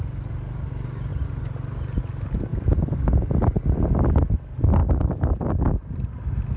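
Motorcycle engine running while riding over a dirt track, with wind buffeting the microphone in gusts from about two and a half seconds in.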